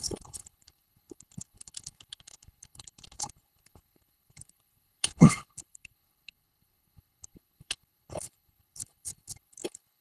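Hand work on an engine's water pump housing: scattered small clicks, scrapes and light metal knocks, with one louder knock about five seconds in and a few sharp ticks near the end.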